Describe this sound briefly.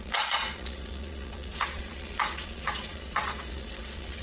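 Kitchen cooking sounds: sharp clinks of a utensil against pots and pans at irregular intervals, over a steady low hum.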